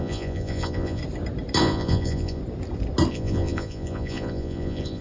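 A stainless-steel pot clinking against a small mesh strainer and bowl as water is poured from it through the strainer: two sharp metallic clinks, the first about two seconds in and a weaker one about a second and a half later, over a faint trickle.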